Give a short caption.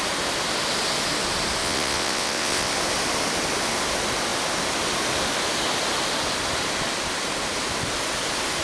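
Ocean surf breaking on a beach, with wind blowing across the microphone: a steady, dense rush of noise that never lets up.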